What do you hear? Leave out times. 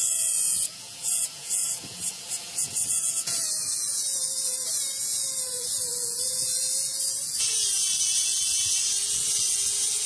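Electric power tool motor whining on metalwork.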